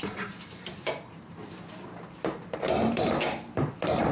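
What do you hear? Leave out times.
Hand tools working metal on a car's rear suspension.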